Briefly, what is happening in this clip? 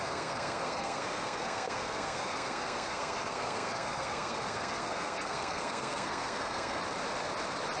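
A river in flood rushing past at a steady, unbroken level, its waves and whitewater churning, with rocks being washed down its bed.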